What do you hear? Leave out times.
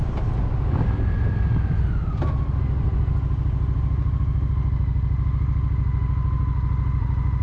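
Honda Shadow 750 ACE's V-twin engine running at road speed, heard from the rider's seat with wind rushing past.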